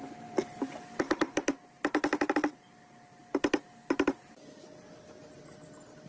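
A hammer tapping lightly on a clamped wood block in short quick bursts, the fastest at about a dozen taps a second. The tapping stops about two-thirds of the way through, leaving a faint steady hum.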